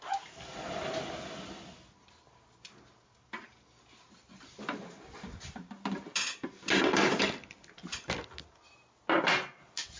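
Kitchen clatter: a brief hissing rush about half a second in, then a run of knocks and bangs of things being handled, the loudest cluster just past the middle and another sharp knock near the end.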